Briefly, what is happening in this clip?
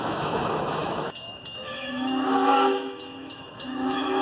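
Steam locomotive hissing steam steadily.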